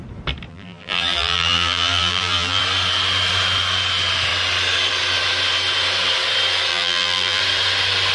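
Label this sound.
car polisher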